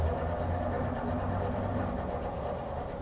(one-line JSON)
{"title": "Kaliningrad, Russia, mechanical advertising board", "date": "2019-06-07 11:30:00", "description": "there are two monster mechanical advertising boards in the town. listening to one of them", "latitude": "54.71", "longitude": "20.51", "altitude": "2", "timezone": "Europe/Kaliningrad"}